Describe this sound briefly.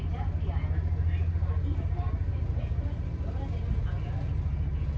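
A tour boat's engine running with a steady low hum, heard from inside the passenger cabin.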